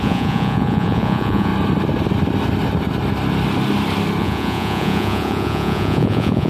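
Speedboat's outboard motor running steadily under way, with the rush of water along the hull. The sound cuts off suddenly near the end.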